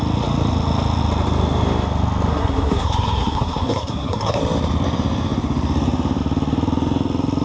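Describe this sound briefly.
Enduro dirt-bike engine running under way, rising and falling in pitch and loudness with the throttle, heard from a helmet-mounted camera.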